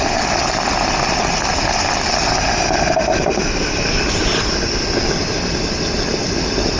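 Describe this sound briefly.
Steady wind rumbling and hissing on the microphone.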